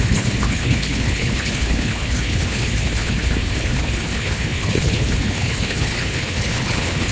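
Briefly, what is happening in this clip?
Rainwater running down an aluminum fleur-de-lis link rain chain and splashing at its foot: a steady wash of water with scattered small drip ticks.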